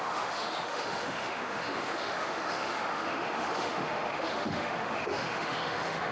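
Small birds chirping over and over, with two light knocks about four and a half seconds in, as a small casket is set into the rear deck of a hearse.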